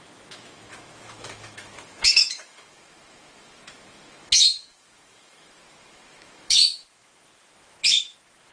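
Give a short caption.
Lovebirds calling.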